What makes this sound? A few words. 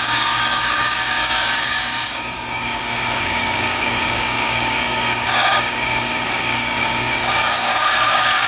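bench grinder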